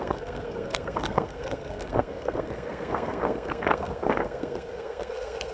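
Road bicycle descending at speed: a steady rush of wind and tyre noise with irregular clicks and rattles from the bike over the road surface.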